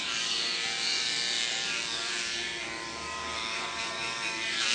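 Small electric pet hair clipper running against a cat's fur, a steady buzz that cuts off abruptly near the end.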